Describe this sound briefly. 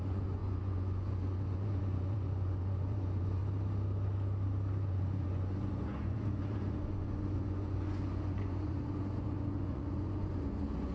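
Diesel engines of tracked demolition excavators running under load, a steady low drone whose pitch shifts now and then, with a few faint clicks and knocks.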